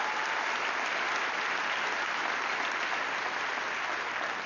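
A large audience applauding: many hands clapping at once in a steady, even patter.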